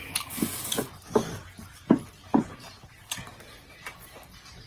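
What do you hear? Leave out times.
Close-up chewing with wet lip smacks over a mouthful of sauce-coated chicken nugget.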